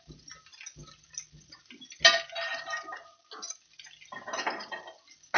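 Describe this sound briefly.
Metal spoon scooping hot beef fat out of a cast-iron skillet and dripping it into a small metal can.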